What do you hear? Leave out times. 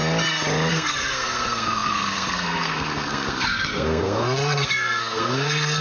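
Stihl clearing saw's two-stroke engine revved hard while its blade clears saplings.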